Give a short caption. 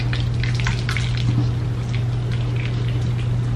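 Fingertips massaging a foamy facial cleanser over the face: faint, scattered wet squishing ticks over a steady low hum.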